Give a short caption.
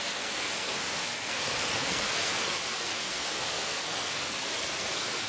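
A large waterfall.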